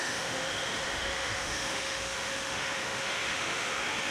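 Homemade propane-fuelled gas turbine jet engine, built around a turbocharger, running steadily: an even rushing noise with a steady whine over it.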